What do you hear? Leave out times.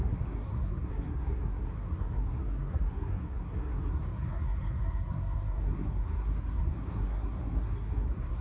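Steady road and engine rumble of a car driving, heard from inside the cabin.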